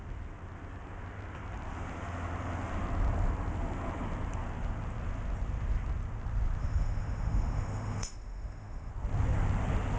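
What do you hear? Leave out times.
Wind rumbling on the microphone.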